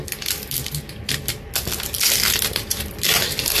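Foil wrapper of a Pokémon TCG booster pack crinkling and tearing as it is pulled open by hand. It starts as faint scattered rustles and turns into louder, denser crinkling in the second half.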